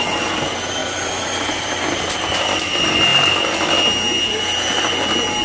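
Electric mixer running steadily, its motor giving a high whine that wavers slightly in pitch, as it whips boiled sweet potatoes into pie filling.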